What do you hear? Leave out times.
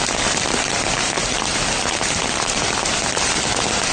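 Heavy rain falling on an umbrella held over the phone, a dense patter of close drop hits over the steady hiss of rain on the road.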